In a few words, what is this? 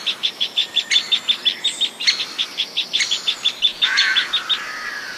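woodpecker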